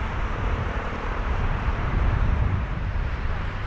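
Steady low rumble of a Boeing 777-300ER's jet engines heard across the airfield, mixed with wind buffeting the microphone.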